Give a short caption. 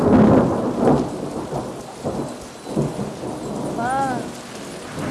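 Thunder rumbling over rain.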